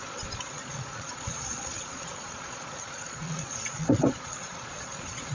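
Two quick slurping sips from a coffee mug about halfway through, the loudest sounds, over faint room noise. A low hum comes and goes and builds near the end.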